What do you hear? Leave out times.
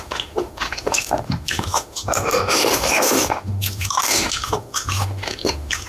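Close-miked eating of clam sujebi, a Korean hand-torn dough soup with clams: a steady run of wet chewing and mouth clicks, with a few longer, louder slurps.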